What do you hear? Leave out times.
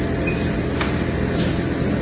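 Steady mechanical hum and rumble, like a motor or fan running, starting and stopping abruptly with the shot.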